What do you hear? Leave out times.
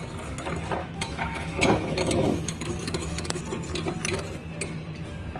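Metal spoon scraping and clinking against a glass bowl while stirring a thick powdered-sugar and milk glaze. A run of small clicks.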